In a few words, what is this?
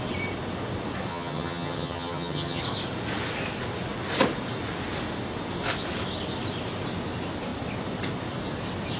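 outdoor ambience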